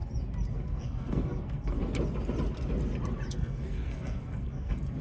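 Eating sounds: chewing and scattered small clicks of a plastic fork in a foam takeout container, over a steady low hum inside a car. Faint bird chirps come from outside.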